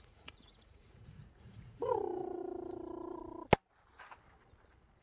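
A single sharp, loud shot about three and a half seconds in, as from a blank training pistol fired for a gundog retrieve. It is preceded by a steady held pitched sound of about a second and a half that the shot cuts off.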